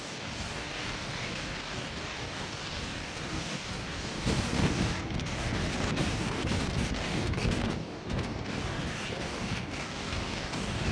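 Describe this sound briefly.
Wind rushing and rumbling over the microphone of an action camera on a moving 2005 BMW K1200S motorcycle, with the bike's inline-four engine faintly underneath.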